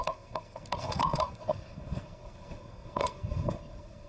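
Irregular sharp knocks and clatter from a firefighter moving on foot beside a fire engine, his kit and boots jostling the body-worn camera. The knocks are quick and close together at first, then come singly, with a duller thud about three seconds in.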